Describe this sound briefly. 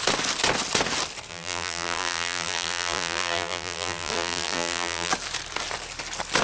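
Thin plastic food gloves and banana leaves crinkling as sticky rice is pressed flat in metal trays, with sharp clicks and snaps scattered through.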